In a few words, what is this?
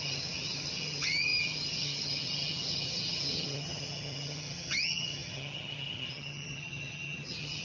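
canary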